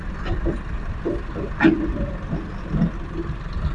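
Tractor engines running steadily, with scattered low knocks and one brief sharp click a little under two seconds in.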